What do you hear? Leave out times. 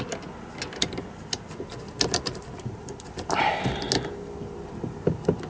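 Small irregular plastic clicks and taps as fingers push and twist a 194 LED bulb and its reflector into an overhead map-light socket.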